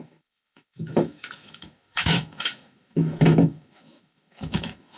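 Scattered handling noises of a leatherette cover being stretched and pressed by hand over a bicycle saddle: short rustles and knocks, with one sharp click about one and a half seconds in, the loudest sound.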